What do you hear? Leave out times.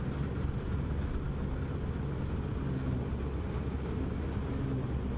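Dronningborg D1200 combine harvester running under load while cutting and threshing barley: a steady engine note mixed with the even rumble of the harvesting machinery.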